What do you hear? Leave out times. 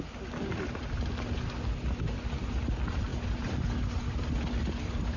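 Wind buffeting the microphone in an uneven low rumble, with a faint steady hum underneath.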